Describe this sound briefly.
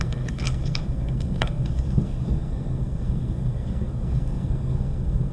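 A steady low room hum runs throughout, with scattered small clicks and scratches of a craft knife cutting through cardstock on a cutting mat.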